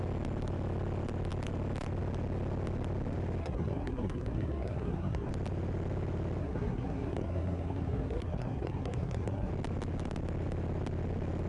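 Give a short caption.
Harley-Davidson Ultra Classic Limited's V-twin engine running steadily on the road, with wind rushing over the microphone and scattered crackles of wind buffeting.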